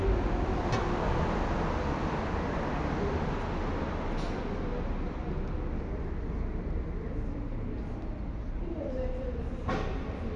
Soundscapes > Urban
20250513 0928 viaduct phone microphone
atmophere, field, recording